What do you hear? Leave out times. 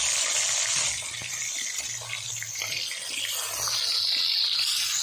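Rohu fish steaks sizzling and crackling in hot oil in a cast-iron kadai as a steel spatula turns them.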